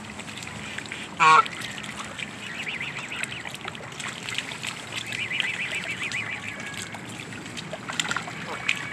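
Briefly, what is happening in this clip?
Canada geese calling at the water's edge: scattered short honks and softer chatter.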